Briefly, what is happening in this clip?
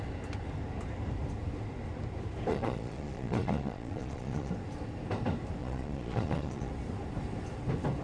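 A JR West 207 series electric commuter train running at speed, heard from inside the driver's cab.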